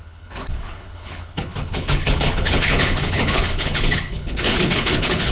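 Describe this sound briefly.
Utility knife cutting through carpet along a guide strip at the tile edge.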